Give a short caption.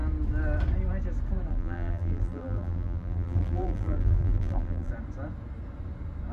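Steady low rumble of a bus's engine and running gear heard from inside the moving bus, with indistinct voices talking throughout.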